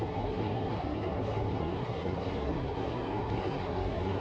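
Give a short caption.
Mine-train roller coaster running along its track: a steady, loud rumble and clatter of the train's wheels and cars.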